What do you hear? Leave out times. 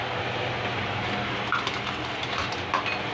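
A few light clicks and taps of a spoon against a cup and plate as peanut butter is spread onto banana for the suman filling, over a steady low hum.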